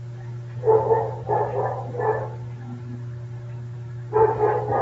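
Barking heard faintly through a video call: three short barks in quick succession about a second in, then another bark or two near the end, over a steady low hum.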